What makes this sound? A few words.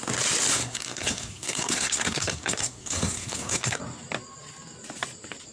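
paper and plastic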